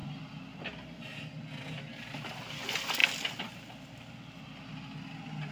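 Sany SY55C mini excavator's diesel engine running steadily as the machine works soil, with a brief burst of hiss and clatter about two and a half seconds in.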